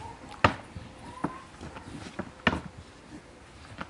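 A handful of sharp, separate knocks and taps, the loudest at the very start, about half a second in and near the middle.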